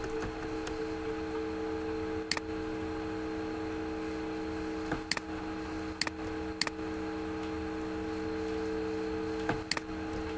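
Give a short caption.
Computer mouse clicks.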